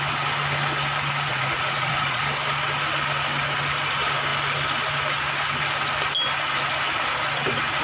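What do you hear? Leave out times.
Dark sauce with sliced spring onions sizzling steadily in a nonstick frying pan, with a few sharp knocks, likely the spatula against the pan, and a faint steady low hum underneath.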